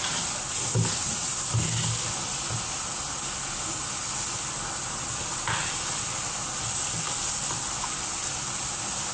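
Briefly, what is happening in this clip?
Kitchen tap running into a steel sink while raw chicken pieces are washed by hand under the stream, with scattered light knocks and splashes.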